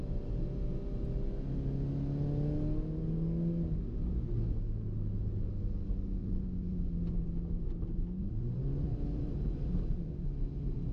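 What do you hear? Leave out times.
Alfa Romeo 4C's turbocharged four-cylinder engine under way, its note climbing as it pulls through the gears and dropping or jumping sharply at each gear change, several times over. Beneath it is a steady hiss of tyres on a wet road.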